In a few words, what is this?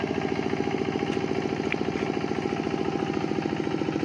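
engine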